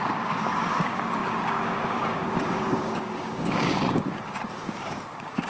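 Hoofbeats of a horse loping on a soft dirt arena, with a brief rushing noise about three and a half seconds in.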